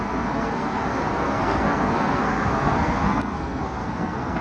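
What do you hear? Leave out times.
Road traffic noise from a busy road, a steady rumble and hiss that swells as vehicles pass. The background changes abruptly a few times.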